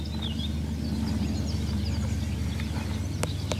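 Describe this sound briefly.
Small birds chirping and calling in many short notes over a steady low hum, with a few sharp clicks.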